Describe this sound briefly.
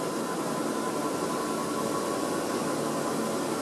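Rotary table of a Kuraki KBT-15DXA horizontal boring machine turning under power: a steady mechanical hum with a few faint steady tones.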